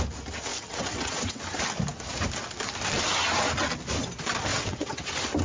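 Thin wood-grain interior paneling being torn out of a truck cab by hand: irregular cracking, snapping and crackling as the brittle panel breaks and scrapes.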